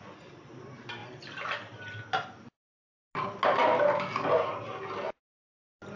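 Water poured from a steel tumbler into a steel pressure cooker of cooked chana dal, then a ladle stirring and splashing it through, loudest about three and a half seconds in, with a few sharp metal clinks on the pot. The sound comes in short snippets broken by brief silent cuts.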